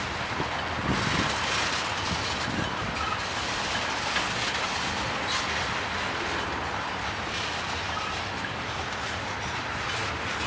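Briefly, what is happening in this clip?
Railroad tank cars of a freight train rolling past: a steady rumble of steel wheels on the rails, with an occasional sharp clack over rail joints.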